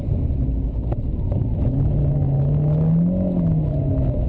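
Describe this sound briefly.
Renault Clio Sport rally car's engine running hard under load, heard from inside the cabin.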